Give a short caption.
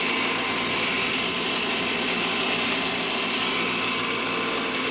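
3 HP belt-driven rotary screw air compressor running steadily under a light load from a throttling restriction, with a steady hum and a high whine from the screw element and its electric motor.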